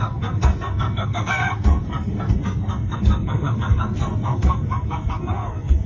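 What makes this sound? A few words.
mortar and pestle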